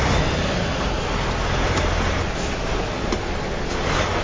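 Diesel engine of a lorry running at low speed, pulling away slowly, heard from inside the cab as a steady low rumble, with a few faint clicks.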